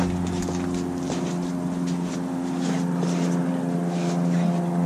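A steady, low mechanical hum, engine-like, holding one pitch throughout, with a couple of light knocks about a second in and again a little past three seconds.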